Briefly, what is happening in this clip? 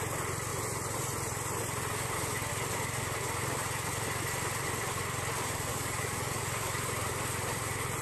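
An engine running steadily.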